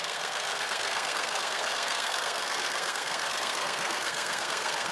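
Antique John Deere tractor's two-cylinder engine running steadily as the tractor drives past at parade pace.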